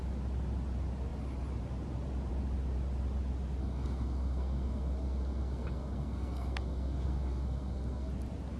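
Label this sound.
vehicle engine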